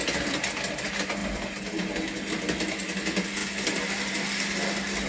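Bachmann Peter Sam model locomotive running on its track pulling two wagons: a small electric motor hums steadily under a fast, irregular clicking of wheels over the rails and rail joints.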